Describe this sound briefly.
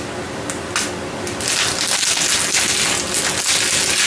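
Clear plastic bag crinkling as hands unwrap a small mochi squishy toy.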